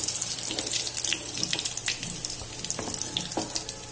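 Chicken kofta balls frying in hot oil in a kadai: a steady sizzle dotted with many small crackles.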